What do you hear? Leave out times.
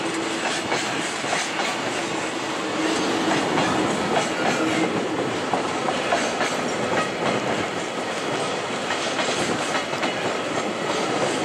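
Freight train of container wagons rolling past close by as it pulls out, its wheels clacking over the rail joints in a steady, continuous rattle.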